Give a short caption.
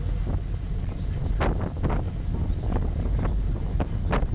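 Wind buffeting the microphone on the open deck of a moving river cruise boat, over the steady low rumble of the boat's engine.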